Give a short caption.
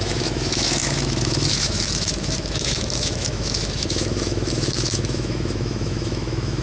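Outdoor woodland ambience: a steady high insect drone over a low hum.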